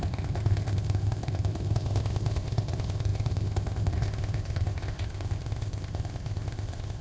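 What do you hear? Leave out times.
Harley-Davidson FXSTi Softail Standard's air-cooled V-twin engine idling steadily, with its loping exhaust pulse and no revving.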